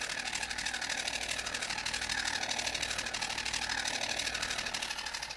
spaceship mixer
My wife got this strange little mixer made of plastic - it sounds like a futuristic flying car or something - very scifi. Goofy and bit steampunk maybe.
recorded with zoom h5
gadget, mixer, propeller, scifi, steampunk